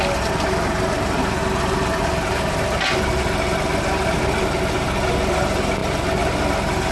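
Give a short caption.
Car engine idling steadily.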